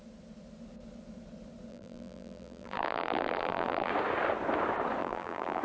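A faint low hum, then about halfway through a campfire's crackling comes in suddenly and loud, a dense spitting crackle that carries on.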